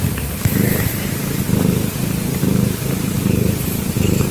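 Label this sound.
cat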